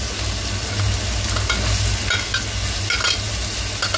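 Onions and capsicum sizzling in oil in a kadhai. In the second half a metal spatula clicks sharply several times against the plate and pan as chopped beans are scraped in.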